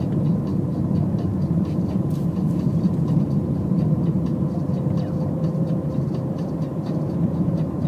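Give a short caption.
Car driving along a country road, heard from inside the cabin: steady engine and tyre noise.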